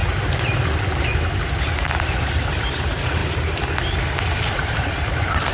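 A few sharp clicks and snaps at irregular intervals over a low steady rumble, the loudest just after the start, as of someone moving and picking among plants.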